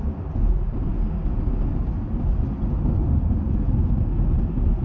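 A car driving: a steady low rumble of road and engine noise.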